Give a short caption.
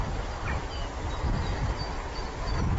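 Wind buffeting the microphone in uneven gusts, with birds chirping in the background.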